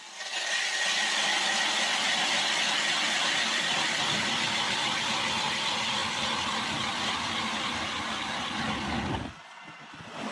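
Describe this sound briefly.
Strikemaster 40V electric ice auger boring a hole through lake ice.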